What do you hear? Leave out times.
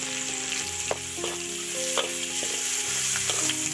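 Fern shoots stir-frying in a hot pan: a steady sizzle with irregular clicks and scrapes of the stirring utensil against the pan.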